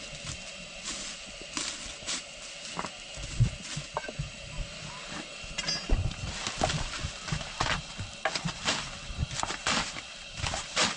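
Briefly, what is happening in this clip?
A long thin wooden rolling pin knocking and clacking irregularly against a low round wooden board as thin flatbread dough is rolled out and wound onto the pin.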